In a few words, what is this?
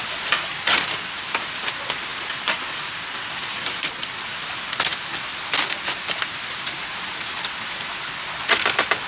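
knocking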